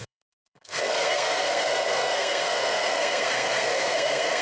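Hair dryer blowing steadily into a cut-down plastic bottle that holds a lock of hair. It comes in abruptly about a second in, after a moment of silence.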